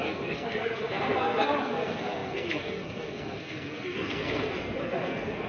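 Indistinct voices of several people talking in the background, with no clear words.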